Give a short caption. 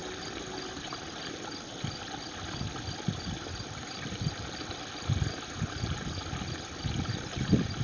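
Forest night ambience.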